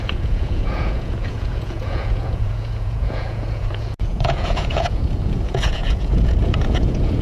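Wind rumble on a helmet-mounted microphone with tyre noise from a downhill/freeride mountain bike rolling fast over a gravel track. After a brief break about four seconds in, a handful of sharp knocks and rattles as the bike hits bumps on the grassy singletrack.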